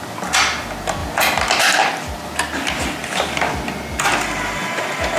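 A string of irregular plastic clicks and clunks from handling a Sony Handycam Vision Hi8 camcorder, its cassette compartment holding a freshly loaded Hi8 tape.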